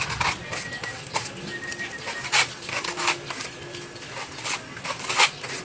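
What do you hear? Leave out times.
Steel putty knife scraping putty across a rough cement wall in short, irregular strokes, some longer drawn-out sweeps among them.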